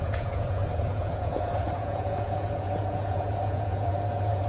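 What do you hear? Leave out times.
Washing machine running.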